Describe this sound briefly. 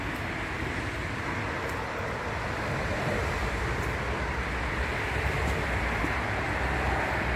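Steady outdoor background noise: an even rushing hiss over a low rumble, with no single event standing out.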